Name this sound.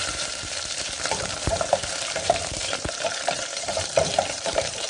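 cooking pot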